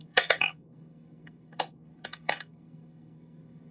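Several sharp clicks and taps of makeup cases and tools being handled: a quick cluster about half a second in, then single clicks near two and two and a half seconds, over a steady low hum.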